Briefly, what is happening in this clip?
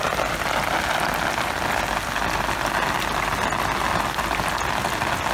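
Steady rain falling on standing water and plants, an even hiss throughout.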